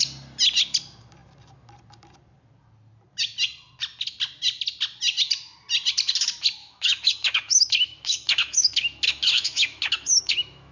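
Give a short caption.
Long-tailed shrike (pentet) singing in agitated, rapid runs of harsh, chattering notes.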